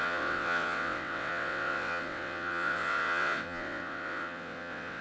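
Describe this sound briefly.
Dirt bike engine heard from the rider's helmet, revving up and falling back over and over as the throttle is opened and shut around a motocross track, with several brief drops where the throttle is cut.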